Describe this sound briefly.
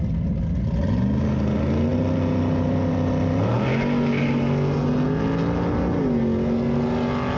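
Drag car's engine running loudly and steadily at the starting line.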